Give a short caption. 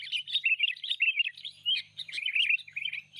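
Sooty-headed bulbuls (kutilang) chattering and calling without a break, many quick overlapping chirps that make a dense, excited lure call for drawing in wild bulbuls. A faint low hum comes and goes underneath.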